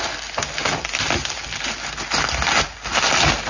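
Bubble wrap crinkling and crackling as hands pull it apart to unwrap a stack of blister-packed toy cars, with a busier stretch in the second half.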